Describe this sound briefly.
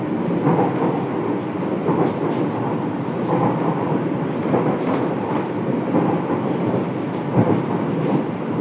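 Fukuoka City Subway 1000N-series train running, heard from inside the passenger car: a steady rumble of wheels on rail with irregular clicks and knocks from the track.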